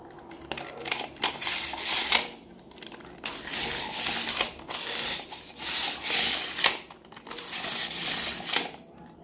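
Retractable tape measure's blade being pulled out of its plastic case and run back in several times: a scraping rattle in stretches, with sharp clicks between them. The spring return works again now that the broken pin is replaced.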